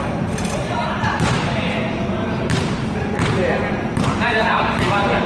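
Basketballs bouncing on a hard outdoor court: sharp slaps at uneven intervals, about one a second, over the murmur of players' voices.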